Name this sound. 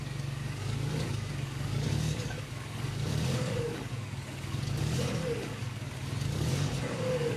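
UTV engine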